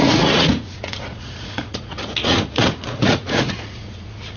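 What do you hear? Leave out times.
Utility knife slitting the packing tape on a cardboard box.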